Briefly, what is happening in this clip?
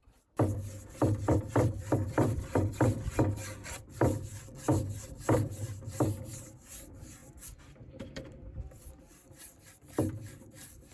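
Old chestnut boards being worked with rubbing, rasping strokes. A few faint handling sounds come first.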